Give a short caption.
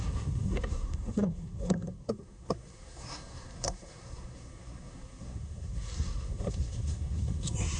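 Hand work on a power steering hose and clamp in a truck's engine bay: scattered clicks, small knocks and rustles over a steady low rumble.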